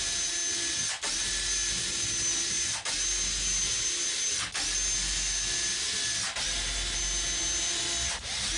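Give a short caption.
Cordless drill/driver running in repeated runs as screws are driven into a wooden cabinet rail, its motor whine rising at each start.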